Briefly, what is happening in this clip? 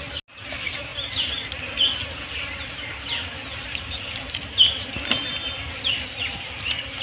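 Insects buzzing with many short, falling bird chirps scattered through.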